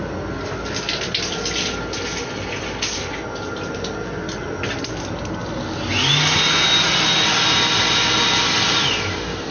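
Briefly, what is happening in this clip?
Sensor faucet in an M7 railcar lavatory trickling and splashing water into the sink.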